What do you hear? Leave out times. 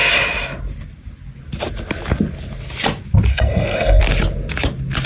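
A tarot deck being shuffled by hand. A couple of sharp taps and a short swish of cards come first.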